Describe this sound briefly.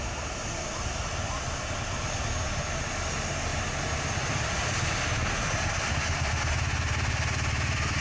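Twin jet engines of a Ryanair Boeing 737 running at taxi power.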